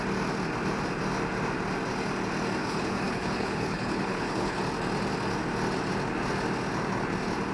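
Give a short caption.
Tractor engine running steadily at a constant speed, turning the orchard sprayer's pump through the PTO shaft to stir the spray mix in the tank.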